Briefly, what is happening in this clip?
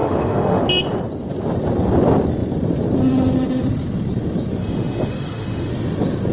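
Wind buffeting the microphone as the camera moves along the road, a steady rushing noise.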